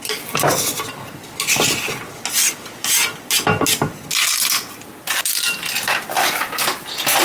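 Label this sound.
frying pan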